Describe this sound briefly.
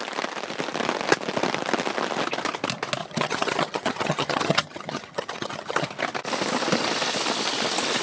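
Rain pattering on a tent tarp.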